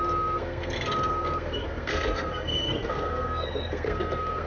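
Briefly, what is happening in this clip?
Caterpillar D6T crawler dozer's diesel engine idling.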